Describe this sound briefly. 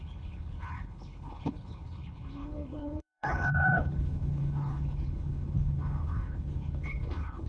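Knife slicing onions on a plastic chopping board, with a few sharp taps of the blade, under small birds chirping and a steady low hum.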